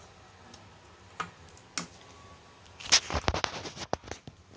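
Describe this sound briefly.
A steel serving spoon and dishes knocking and scraping while khichdi is ladled from a steel pot into a ceramic bowl.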